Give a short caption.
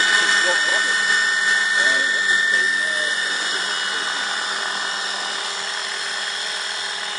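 Radio-controlled helicopter flying away: a steady high-pitched motor and rotor whine that fades gradually as it gets farther off.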